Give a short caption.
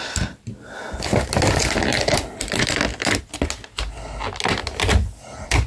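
Toy packaging being handled: irregular clicks, taps and crinkling of cardboard and plastic.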